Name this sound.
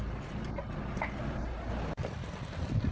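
paving blocks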